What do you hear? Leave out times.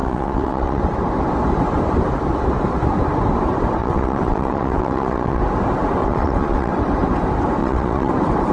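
Steady road noise of a car driving, tyre and engine rumble heard from inside the car.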